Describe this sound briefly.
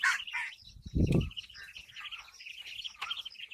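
A flock of ducklings peeping continuously in high, rapid chirps.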